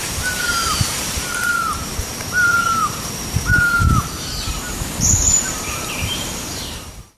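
An animal's short call repeated about once a second, each a brief note sliding down in pitch, over a faint steady high whine. All sound cuts off suddenly near the end.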